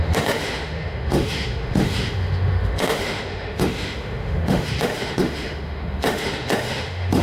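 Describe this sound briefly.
Fireworks going off.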